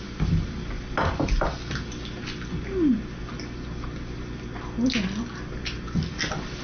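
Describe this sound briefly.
White ceramic bowls and plates clinking and knocking against each other as they are stacked and cleared from a wooden table.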